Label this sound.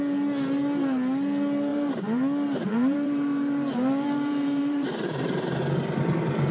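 snowmobile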